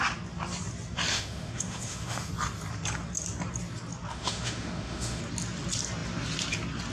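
A scatter of short, sharp clicks and squeaks, one or two a second, from long-tailed macaques and their infants moving about on the ground.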